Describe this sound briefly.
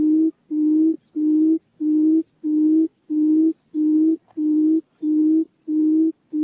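Barred buttonquail's lure call.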